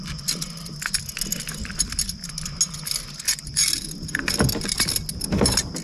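Light metallic clinking and jingling, irregular and scattered, of a buzz bait and its hooks being handled.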